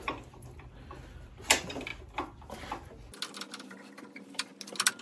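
Scattered light metallic clicks and taps of a flywheel lock being fitted against the ring gear of an air-cooled VW engine's flywheel. A low background hum stops abruptly about three seconds in.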